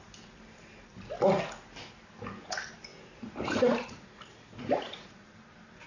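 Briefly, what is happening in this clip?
Hands moving in a large pot of salt brine, pressing a whole duck under: faint sloshing and dripping water, with a couple of short spoken words.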